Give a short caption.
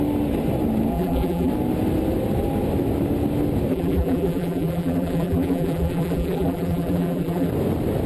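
Onboard sound of a Westfield clubman racer with a Honda S2000 four-cylinder engine at racing speed, mostly wind rush over the open cockpit.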